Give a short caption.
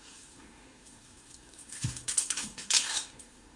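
A plastic mesh onion bag and a loose onion being handled on a kitchen worktop: a few short bursts of crinkling and rustling.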